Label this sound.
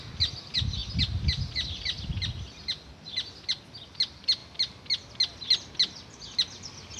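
bird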